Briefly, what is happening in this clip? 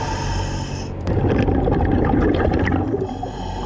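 Scuba diver breathing through a regulator underwater.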